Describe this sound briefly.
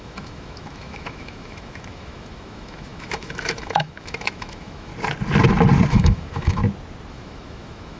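A squirrel rummaging and handling peanuts in the shell right by the microphone: irregular bursts of rattling, scratching and clicking of shells and claws on the wooden floor.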